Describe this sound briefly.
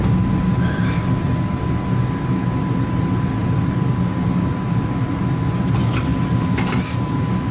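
Inside the driver's cab of a Stadler FLIRT3 electric multiple unit.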